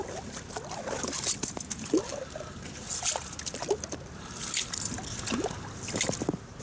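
Ice scoop clearing slush and ice chips from an ice-fishing hole: irregular scrapes, clinks and splashes as it dips and flings the slush out.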